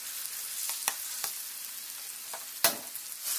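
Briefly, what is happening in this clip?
Marinated chicken pieces frying in hot oil in a wok.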